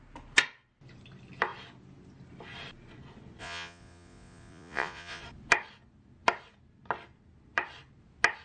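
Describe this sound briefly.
Chef's knife cutting red plums on a wooden cutting board.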